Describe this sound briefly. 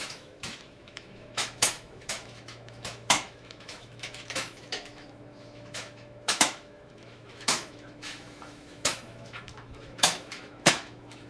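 PCP air rifles fitted with moderators firing shot after shot.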